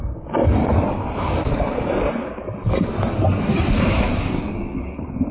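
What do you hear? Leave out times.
A hooked bass thrashing and splashing at the water's surface beside a kayak, with clothing rustling against the microphone.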